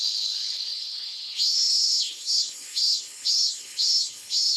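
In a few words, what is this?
cicada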